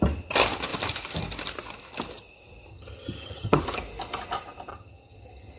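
A series of clicks, knocks and light clinks from brass cartridges and reloading tools being handled on a wooden bench. The loudest knock comes about three and a half seconds in.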